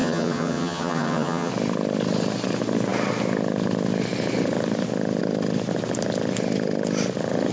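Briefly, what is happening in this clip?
Domestic cat purring, a soft, steady, rhythmic purr.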